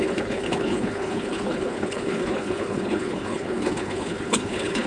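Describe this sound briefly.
Drill press running a large hole saw through a sheet of easy-drilling plastic.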